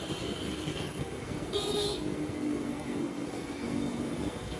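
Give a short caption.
Road traffic with a convoy of police SUVs driving by: a steady rumble of engines and tyres, with car horns tooting several times.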